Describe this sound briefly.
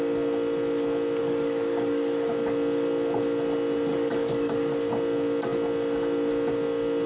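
A steady hum of two held tones, one lower and one higher, with faint scattered ticks and clicks.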